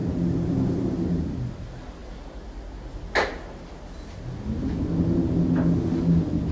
A haunting howling wind
field-recording, haunting, Howling, nature, wind